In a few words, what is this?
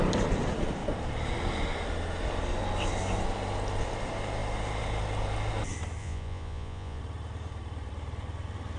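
motorcycle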